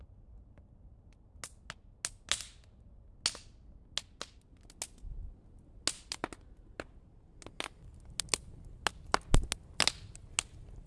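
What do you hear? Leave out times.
Wood fire of kindling and split logs crackling as it catches and burns up, with irregular sharp pops and snaps, a few much louder than the rest.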